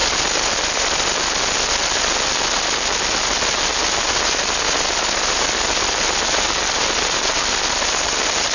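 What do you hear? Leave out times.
Steady static hiss with a thin high whistle running through it, unchanged throughout: the empty audio channel of an analog FPV video receiver, not sound from the aircraft.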